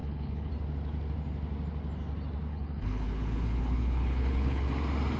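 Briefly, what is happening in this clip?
Heavy diesel trucks going by on a street.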